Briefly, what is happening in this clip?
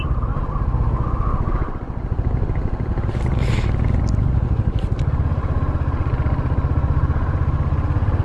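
Royal Enfield Hunter 350's single-cylinder engine running steadily under way, with wind and road noise.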